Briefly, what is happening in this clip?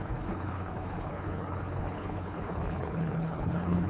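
Car driving through a highway tunnel, heard from inside the cabin.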